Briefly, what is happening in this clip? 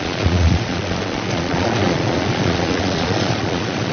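Sea surf washing in over dark shore rocks.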